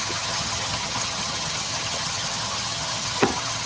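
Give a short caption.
Onions, chillies and dried shrimp in a thin sauce sizzling and bubbling in a non-stick wok.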